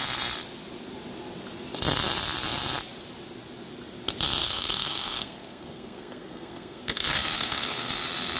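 Robotic MIG welding torch laying four short welds on a clamped tube: each a loud hiss and crackle of the arc lasting one to two seconds, the last about two seconds, with quieter pauses between.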